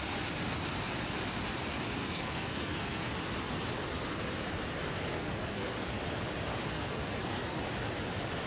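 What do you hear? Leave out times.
A waterfall and its rapids pouring over rock ledges: a steady, even rush of water.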